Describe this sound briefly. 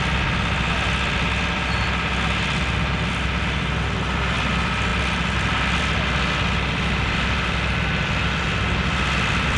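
Case International tractor's diesel engine running steadily as it pulls a mounted plough.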